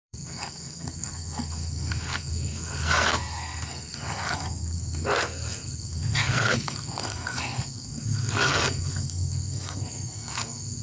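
Dry, fibrous coconut husk being torn apart by hand, a handful of short ripping and rustling pulls, the loudest about every two seconds, over a steady faint high-pitched hum.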